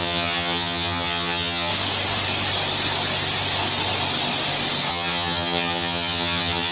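Touchless car wash spraying high-pressure water onto a car: a steady hiss over the low, even hum of the pump motor. Spray and hum cut off together near the end.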